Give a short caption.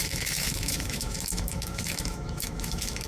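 Plastic packaging crinkling and rustling in irregular fits of small crackles, as small plastic bags of diamond painting drills are handled and pulled at to get them open.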